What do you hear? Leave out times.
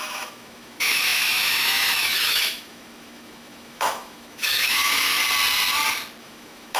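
Small RC landing-gear retract motor cycling a rotating main gear up and down.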